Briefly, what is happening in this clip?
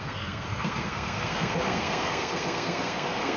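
KRL Commuter Line electric train passing close on a curve: a loud running rumble with clacks over the rail joints and a high wheel squeal.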